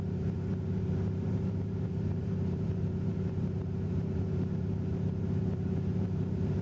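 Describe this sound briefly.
Light aircraft's engine and propeller droning steadily in flight, heard from inside the cabin, a constant mix of low tones and rushing noise.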